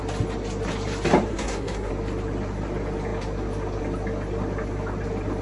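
Steady machine hum, with a single knock about a second in.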